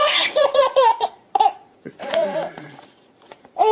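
Baby laughing hard in three bouts of high, shaking belly laughs, with the rip of paper being torn close by.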